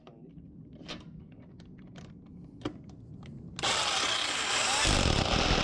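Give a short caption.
Power tool running in loud bursts during suspension work.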